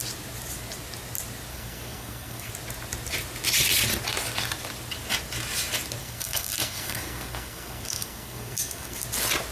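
Papercraft handling on a cutting mat: light clicks and taps from small paper pieces and tools, with a short rustle about three seconds in. Near the end a small heart sticker is pressed onto a card.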